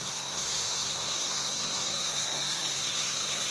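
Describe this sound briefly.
Car engine idling steadily under the open hood, with a steady high hiss over it. The engine is running while catalytic-system cleaner is drawn into the intake through a thin hose, as in a three-way-catalyst cleaning.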